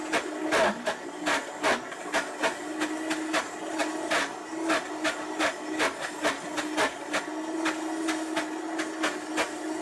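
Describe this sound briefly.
Vitamix blender running steadily while it grinds coconut flakes into coconut butter.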